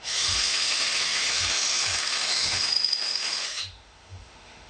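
Hand-held power tool cutting metal on a flexplate, opening up its bolt holes. It runs steadily with a high, hissy whine for about three and a half seconds, then cuts off.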